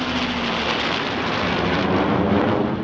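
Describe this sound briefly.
Formation flyover of an F-16 fighter jet with two propeller warbirds.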